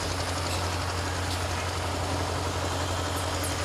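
A pause in the talk with only a faint, steady low hum and light background hiss, typical of an amplified public-address system left open between words.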